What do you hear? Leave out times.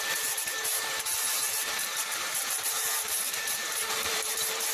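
Cordless angle grinder with an abrasive disc running against driftwood, sanding and shaping a carved face. It makes a steady whine over a rasping grind.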